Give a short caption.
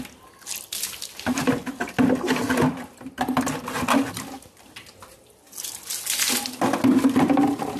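Water poured and splashed from a plastic bucket over a dog's back and onto a concrete floor during its bath, in three spells.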